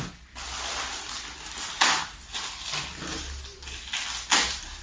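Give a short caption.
Plastic mailer bags and small plastic packets crinkling and rustling as they are handled and torn open by hand, with irregular louder crackles.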